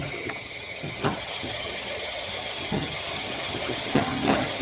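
Canned polyurethane spray foam hissing steadily out of a foam gun's nozzle as it fills a lawn mower tire, with a few faint clicks.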